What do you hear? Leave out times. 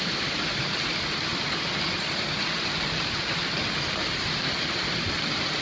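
Steady, even hiss with a few faint ticks scattered through it.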